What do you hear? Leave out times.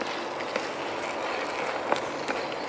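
A steady hiss of the paella cooking in the pan over a portable gas stove. A few light scrapes and taps come from the spoon stirring the peas through the rice.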